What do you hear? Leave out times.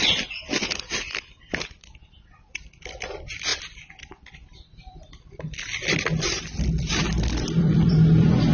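Sheet of coarse sandpaper rustling and crinkling in a hand, with scattered short scrapes and handling noises.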